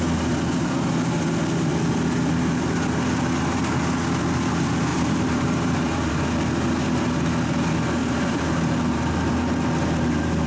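Kubota DC-70 rice combine harvester's diesel engine running steadily under working load while it harvests, a constant engine drone that holds the same pitch and loudness.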